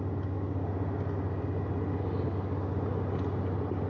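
Steady low hum inside the cabin of a 2021 Toyota Corolla, with its climate-control fan running.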